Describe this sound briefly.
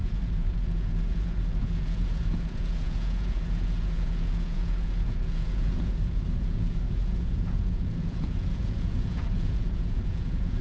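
Steady low rumble of a car's engine and tyres on a rain-soaked road, heard from inside the cabin, with a fainter hiss of water from the wet road over it.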